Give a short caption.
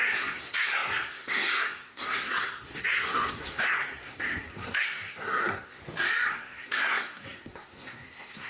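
French bulldog puppies barking and yipping at play.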